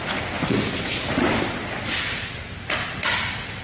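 Two grapplers in gis moving on a padded mat: a soft thud as one is knocked over onto the mat, then shuffling, and two sharp clicks near the end.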